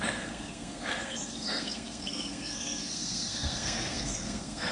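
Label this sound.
birds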